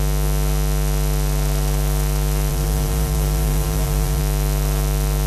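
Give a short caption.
Steady electrical mains hum: a low buzz with a stack of overtones that does not change.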